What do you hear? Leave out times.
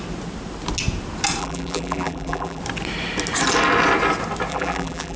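Light clicks and taps of small plastic and metal parts being handled: the opened Palm M515 PDA, its circuit board and the battery's wire lead.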